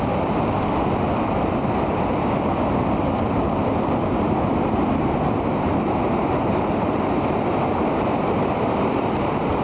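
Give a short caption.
Heavy surf from a storm-driven sea breaking over rocks and a concrete pier: a loud, steady rush of crashing and churning water.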